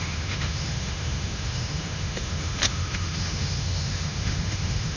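Outdoor ambience: a steady low rumble, two sharp clicks about two and a half seconds apart, and a few faint, short, high rising chirps.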